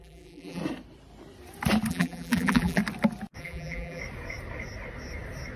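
A loud spell of crackling clicks and knocks for about a second and a half, from about one and a half seconds in. After a sharp break, insects chirp steadily in regular pulses, about three a second.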